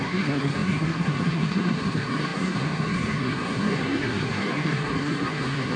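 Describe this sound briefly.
Jackson JS30RR electric guitar through a Bugera 333 high-gain amp, playing a steady, dense distorted metal riff.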